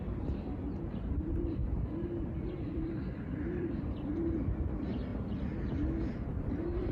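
A pigeon cooing over and over, a steady run of low rising-and-falling coos about one every three-quarters of a second, starting about one and a half seconds in. Small birds chirp faintly behind it.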